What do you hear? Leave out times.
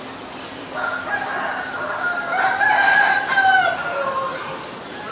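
A bird calling.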